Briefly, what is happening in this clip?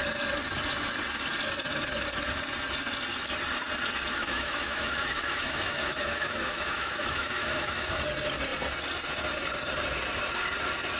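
Toilet tank refilling after a flush: water runs steadily through a newly installed fill valve into the tank of a Toto one-piece toilet.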